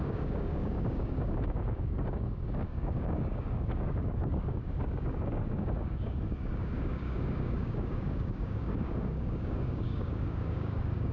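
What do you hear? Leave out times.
Motorcycle engine running steadily under way, with wind rushing over the microphone.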